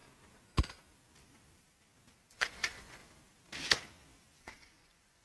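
Handling noise from knotting paracord at a table: a handful of scattered light knocks and taps, the sharpest just under a second in.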